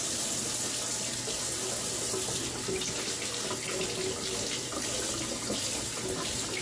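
Kitchen faucet running a steady stream into a stainless steel sink, the water splashing over a halved leek as it is rinsed under the tap.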